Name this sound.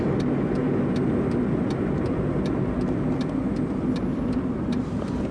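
turn signal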